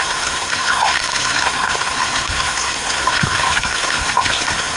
Baltakarčiai, Lithuania, pond underwater
Piloting drone found some pond in the meadow. Went to it with hydrophones.